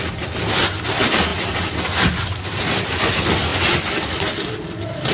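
Thin black plastic carry bag crinkling and rustling as pea pods are pulled out of it, with a sharper crackle about one and a half seconds in.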